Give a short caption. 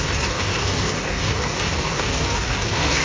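Beef in a thick dark soy-sauce gravy, with green beans, sizzling steadily in a wok.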